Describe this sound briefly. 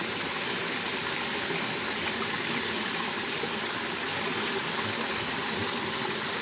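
Night insects droning steadily at one high, unbroken pitch over a constant rushing hiss of stream water.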